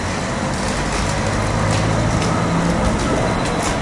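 Steady city street noise: a low traffic rumble with occasional sharp clicks.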